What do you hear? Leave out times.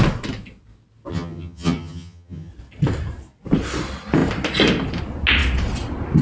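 A string of irregular sharp knocks and dull thumps.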